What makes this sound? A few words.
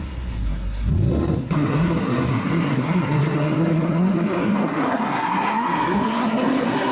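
drift car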